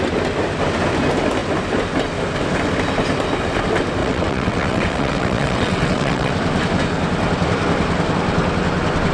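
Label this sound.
train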